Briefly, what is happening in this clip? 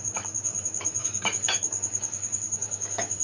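Crickets chirping in a steady, fast pulsing trill. Over it come scattered clinks and knocks of dishes, and a steel sieve being moved and set down on a tiled counter.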